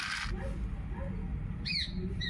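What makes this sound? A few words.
crow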